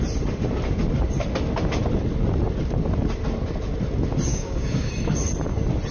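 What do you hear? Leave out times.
Diesel multiple-unit passenger train running, with a continuous rumble and wheels clicking over rail joints.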